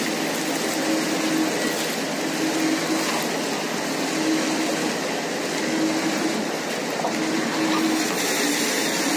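Steady running noise of grape-washing machinery, with a low hum that swells and fades every second or so.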